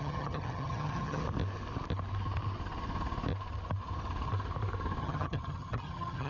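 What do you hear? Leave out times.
Helicopter hovering low overhead: a steady low rotor pulse and a whine run under rotor downwash and wind buffeting the microphone, with waves splashing and slapping close by.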